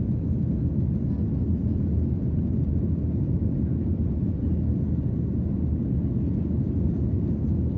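Boeing 737-800 cabin noise in flight during the climb after takeoff: a steady low rumble of its CFM56-7B engines and airflow, heard from inside the cabin.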